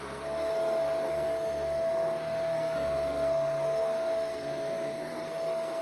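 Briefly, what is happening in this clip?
Shark Vertex AZ2002 upright vacuum cleaner running on carpet: a steady whine over a rushing hiss, with a lower hum that comes and goes as the cleaner head is worked back and forth.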